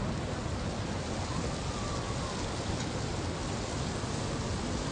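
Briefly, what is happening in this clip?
Steady rushing of a fast river, an even roar without breaks.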